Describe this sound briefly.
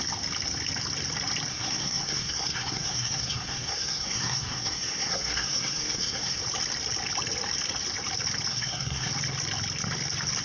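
Steady trickle of shallow water running over wet concrete.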